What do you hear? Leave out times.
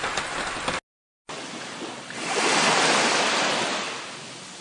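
Sea surf.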